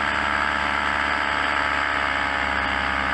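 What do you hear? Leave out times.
Paramotor engine and propeller running steadily in flight.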